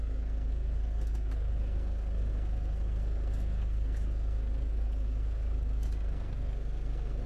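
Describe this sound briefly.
Hyundai County minibus engine idling, heard from the driver's seat inside the cab, with scattered small clicks from the heater and fan control knobs and dashboard switches being worked.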